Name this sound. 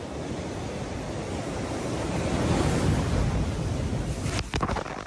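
ocean waves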